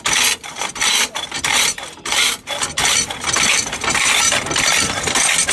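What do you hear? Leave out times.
Rock samples being crushed in a hand-lever rock crusher: rapid, irregular gritty crunching and grinding of stone under the steel lever, with clinks of rock chips.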